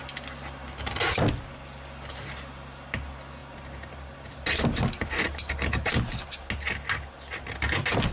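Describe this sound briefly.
Hand-work handling noise from repairing a foam radio-control model plane with bamboo skewers and a utility knife: scrapes and knocks.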